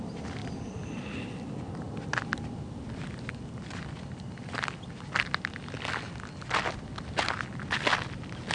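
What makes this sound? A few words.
footsteps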